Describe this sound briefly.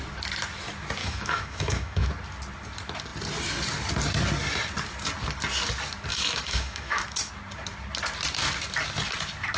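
A cardboard shipping box being handled and opened by hand: scattered knocks, taps and clicks on the cardboard.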